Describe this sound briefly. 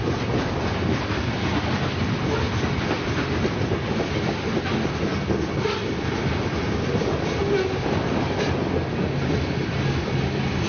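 Loaded covered hopper cars of a freight train rolling past: a steady rumble of steel wheels on the rail with a continuous clickety-clack.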